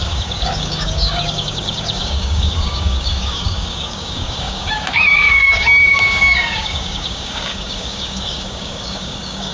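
A rooster crows once, about four and a half seconds in, for a second or two; it is the loudest sound here, over a steady background hiss.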